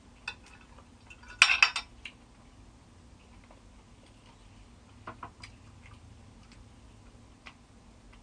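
Tableware clinking and clattering at a meal: a quick run of loud clinks about one and a half seconds in, then a few softer clicks.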